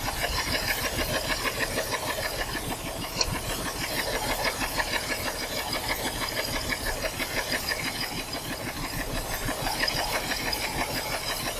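Small boat engine running steadily with a fast, even pulse, stopping suddenly near the end.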